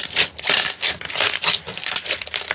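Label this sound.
slime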